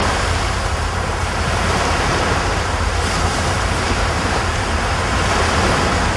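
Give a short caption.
Small sea waves washing steadily onto a sandy shore, with a low rumble of wind on the microphone.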